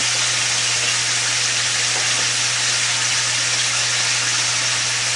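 Chicken wings frying in hot oil: a steady sizzle, with a low steady hum beneath it.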